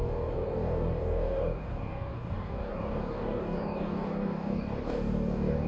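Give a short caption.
Yamaha XMAX scooter's single-cylinder engine running on the move, its pitch rising slowly as it pulls through three stretches of acceleration.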